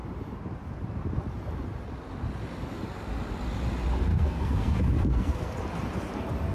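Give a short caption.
Outdoor street ambience with cars driving past and wind buffeting the microphone.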